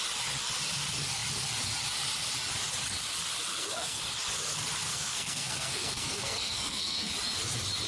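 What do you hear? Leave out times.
Handheld angle grinder with a sanding disc running and sanding across a wooden board.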